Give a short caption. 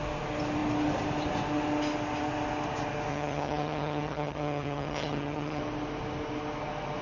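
Barn machinery running with a steady low hum, and a few sharp knocks scattered through.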